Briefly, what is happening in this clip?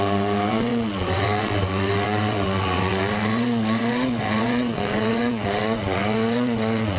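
Snowmobile engine under throttle while climbing through deep snow. It revs up and down in a run of quick surges.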